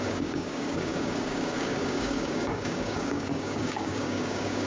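Metal ladle stirring bánh xèo batter in a bowl: a wet, sloshing scrape with scattered clicks of the ladle against the bowl.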